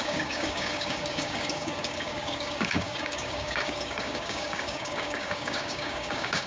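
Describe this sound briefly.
Giantex portable washing machine running, with water swishing in its tub and a faint steady hum.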